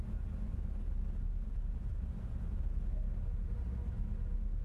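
Ferry's diesel engines running with a steady low rumble as the ship pulls away from its berth, propellers churning the water.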